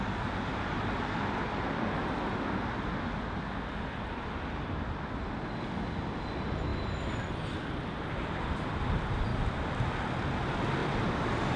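Steady road traffic, with a diesel box lorry's engine and tyres getting louder as it comes past close by near the end.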